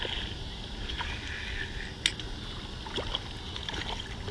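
Spinning reel being cranked as a small fish is reeled in, with light splashing of the fish at the water's surface and scattered short clicks. The loudest is a sharp click about two seconds in.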